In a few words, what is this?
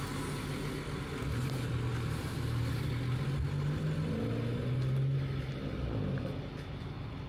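tow truck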